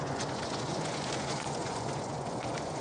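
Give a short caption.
Outdoor ambience.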